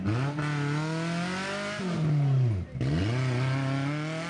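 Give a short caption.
Modified off-road 4x4's engine revving hard under load as it climbs a steep mud slope with its wheels spinning.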